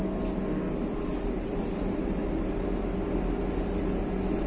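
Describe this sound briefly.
Cabin noise of a city bus under way: steady engine and road noise with a low hum.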